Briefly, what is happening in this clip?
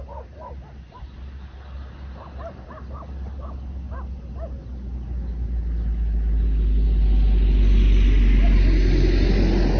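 A dog barks faintly a few times.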